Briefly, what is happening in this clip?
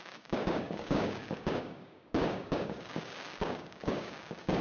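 Consumer fireworks going off: a dense, rapid run of bangs from shots launching and bursting overhead, with crackle between them.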